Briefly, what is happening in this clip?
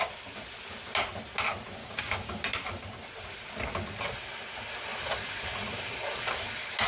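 Ground beef with onions and green peppers sizzling as it browns in a heavy cast-iron skillet, while a utensil stirs and scrapes through it and knocks on the pan now and then.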